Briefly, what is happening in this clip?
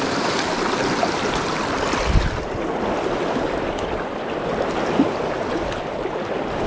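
Fast, high-running river water rushing over a rocky riffle around a wading angler: a steady rush.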